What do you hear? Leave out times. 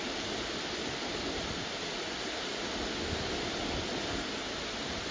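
DeCew Falls waterfall pouring, a steady, unbroken rush of falling water.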